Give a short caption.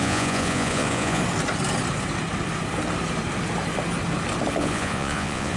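UD Quester tanker truck's diesel engine running under load as the truck crawls through slick mud.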